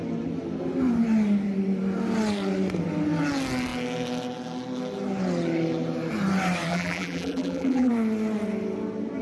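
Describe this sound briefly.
Race car engines revving and idling as cars pull out of the pit lane.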